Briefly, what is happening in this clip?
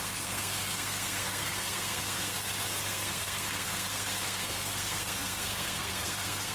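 Thin slices of beef frying in hot oil in a frying pan, a steady, even sizzle that is the meat being seared first in Kansai-style sukiyaki. A faint low hum sits under it.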